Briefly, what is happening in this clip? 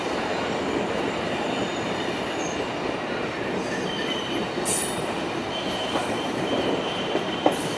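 Amtrak passenger train led by an AEM7 electric locomotive rolling into the station and past at slowing speed: a steady rumble of wheels on rail, loudest as the locomotive goes by, with scattered clicks over rail joints and thin squeals at times.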